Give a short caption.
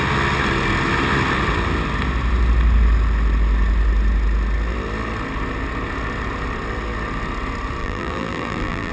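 Paramotor engine and propeller running hard in flight.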